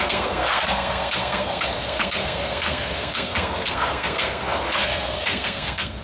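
Garden hose spray nozzle spraying water onto wet ground fabric and a plug tray: a steady hiss of spray with crackling splatter. The spray stops a second or so before the end, followed by a single click.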